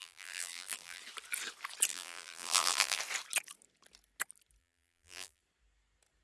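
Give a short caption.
A kitten crunching dry kibble.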